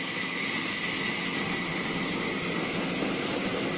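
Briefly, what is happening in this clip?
Large sawmill band saw running steadily, its blade cutting a log fed on the carriage, with a constant high whine over a broad machine roar.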